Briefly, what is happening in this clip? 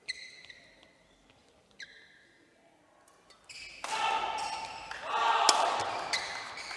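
Badminton doubles rally.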